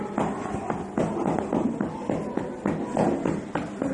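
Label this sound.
hand patting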